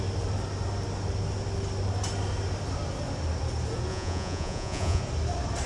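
Loud, steady low rumble of background noise in a large gym hall, with one sharp click about two seconds in.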